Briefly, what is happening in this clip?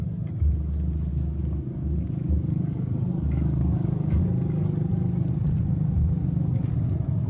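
A steady low rumble, with people's voices in the background too faint to make out and a few scattered clicks.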